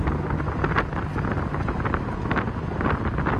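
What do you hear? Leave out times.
V8 engine of an open-top TVR sports car running as it drives along, heard from the cabin under heavy wind buffeting on the microphone.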